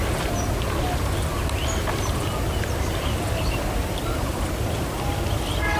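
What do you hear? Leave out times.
Open riverside ambience: a steady low rumble with scattered short, high bird chirps.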